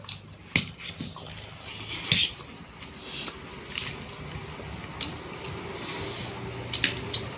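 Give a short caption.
Metal fork clinking and scraping on a ceramic plate while eating instant noodles, in many sharp clicks. Between them come short slurping and chewing noises.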